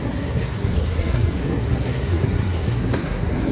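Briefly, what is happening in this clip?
City street ambience: a steady low rumble with scattered light taps and clicks.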